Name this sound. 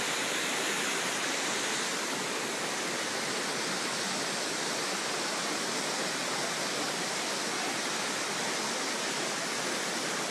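waterfall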